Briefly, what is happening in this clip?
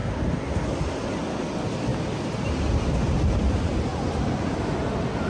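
Ocean surf rushing in the background with wind buffeting the microphone.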